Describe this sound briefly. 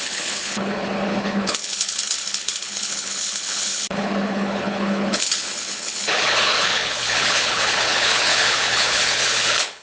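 MIG welding arc crackling and hissing on mild steel.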